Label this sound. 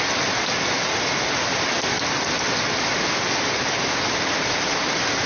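rain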